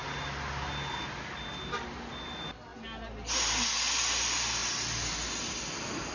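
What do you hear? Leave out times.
Bus diesel engine running low with a high beep sounding in short repeated pulses.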